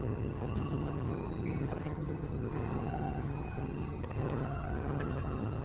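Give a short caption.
New York City subway train running, with a steady rumble of steel wheels on rail.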